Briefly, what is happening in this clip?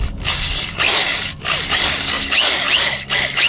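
Corded drill with a T30 Torx bit driving a long screw through the rubber track belting into a grouser: a run of rough, irregular scraping bursts.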